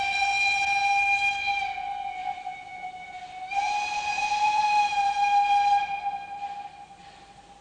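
Narrow-gauge steam locomotive whistle giving one long, steady blast. It fades a little about one and a half seconds in, swells louder again about three and a half seconds in, and stops about six and a half seconds in.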